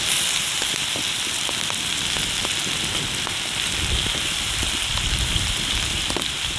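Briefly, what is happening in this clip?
Meat and sliced vegetables sizzling on a hot steel griddle plate over a wood fire, with scattered pops and crackles.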